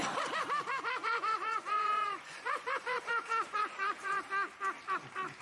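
A man's long, high-pitched fit of laughter in quick rhythmic pulses, about four or five a second, stretched twice into a long strained note, once about one and a half seconds in and again at the end.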